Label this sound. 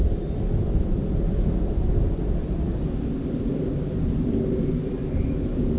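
footsteps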